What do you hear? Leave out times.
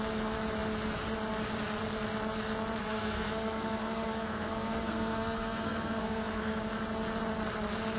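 Hubsan X4 Pro quadcopter's motors and propellers running steadily in flight, heard through its onboard camera, with wind rushing over the microphone.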